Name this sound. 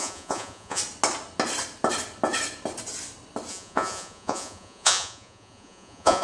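spatula and pan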